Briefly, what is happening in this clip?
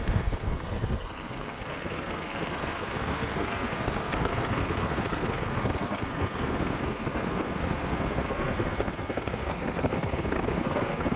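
Steady, loud engine and airflow noise heard from aboard a Coast Guard aircraft in flight, with a thin steady high whine on top.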